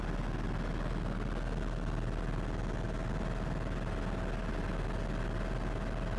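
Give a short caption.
Helicopter engine and rotor noise heard inside the cabin in flight: a loud, steady drone with a strong deep rumble underneath.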